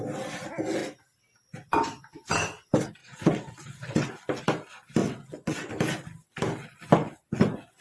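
Steel spoon scraping and knocking against an aluminium pot as rice flour is stirred into hot water for khichiya dough. After a smoother scrape at first, it comes in short strokes about twice a second.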